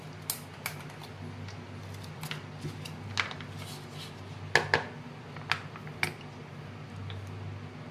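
A steel spoon clicking and scraping against a plate as grated vegetables are stirred, with a few sharper clinks around four and a half to six seconds in, over a steady low hum.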